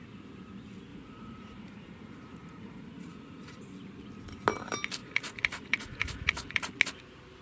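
A slim hand tool working perlite-mixed potting soil while radish seedlings are planted: a quiet first half, then a quick run of about a dozen sharp clicks and clinks from about four and a half seconds in.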